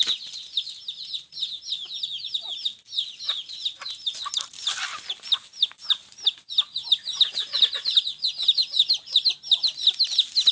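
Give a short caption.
Chicks peeping nonstop, a fast, dense stream of high cheeps, with a few lower clucks from hens.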